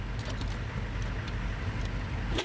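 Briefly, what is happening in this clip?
Humvee diesel engine idling low and steady, with scattered sharp clicks and knocks of gear being handled on the vehicle.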